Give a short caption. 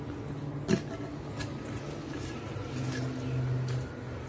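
Eating by hand from a plate: fingers picking at prawns and food.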